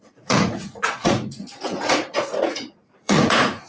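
Rummaging: a string of knocks and clatters as objects are moved about while searching, ending in two sharp knocks close together near the end.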